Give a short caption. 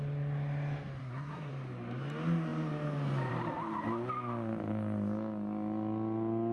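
Historic rally cars at full attack on a tarmac special stage, one after another. Their engines rev hard and climb in pitch, dropping sharply at each gear change.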